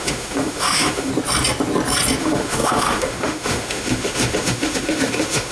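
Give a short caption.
Spokeshave cutting along the curved end profile of a wooden leg in repeated shaving strokes.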